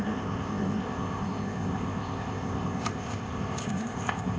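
A steady low mechanical hum of plant-room machinery, with a few light clicks and taps from handling the boiler's ignition electrode kit and burner parts, several of them close together near the end.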